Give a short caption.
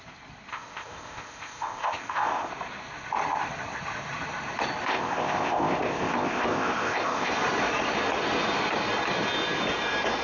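Ueda Electric Railway electric train approaching and passing.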